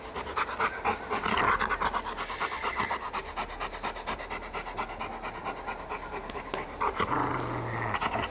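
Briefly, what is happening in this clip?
Rottweiler panting rapidly close up.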